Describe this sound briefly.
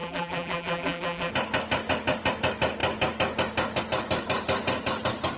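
Hydraulic rock breaker on a Volvo EC210B excavator hammering rock in rapid, evenly spaced blows over the steady hum of the excavator's diesel engine.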